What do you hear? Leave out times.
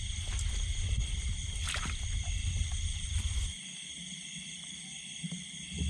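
Steady high-pitched chorus of night insects trilling in the rice paddy.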